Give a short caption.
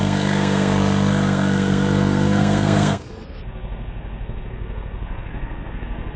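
Arctic Cat 1000 XT's engine running.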